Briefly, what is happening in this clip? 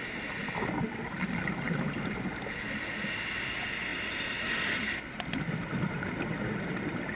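Scuba diver breathing through a regulator, heard from a camera in an underwater housing: a hissing inhale alternates with a bubbling, burbling exhale, about six breaths in slow, even rhythm.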